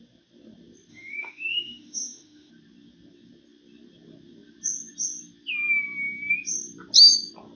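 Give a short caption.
Small songbird calls.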